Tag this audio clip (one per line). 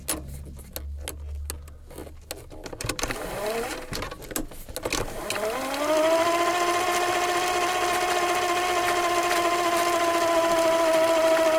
recorder
Foley
technology
eject
player
recording